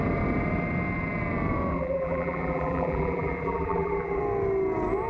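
Electric motor and propeller of an RC float plane whining as it taxis on the water, the pitch sliding slowly down as the throttle eases. About five seconds in there is a quick rise and fall in pitch, a brief throttle blip, over a low rushing noise throughout.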